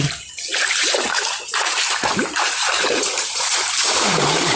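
Water splashing and sloshing as someone wades fast through shallow pond water, a run of irregular splashes that is heaviest near the end.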